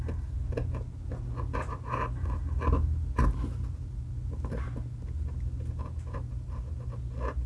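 Small carving knife blade cutting detail lines into a hard figured-maple lure body, a run of short, irregular scratchy strokes as thin shavings curl off the wood.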